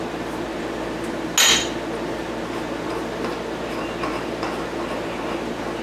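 Steel bar and press tooling clinking against each other as a flat piece of metal is set across a crankshaft on a shop press: a light clink at the start and one loud, ringing metal clank a little under one and a half seconds in, with a few faint taps after. A steady hum runs underneath.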